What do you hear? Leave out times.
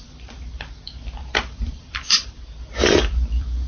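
Close-miked eating sounds: soft wet chewing of a mouthful of soft tofu and ramen, with a few sharp clicks of the spoon and chopsticks against the bowl.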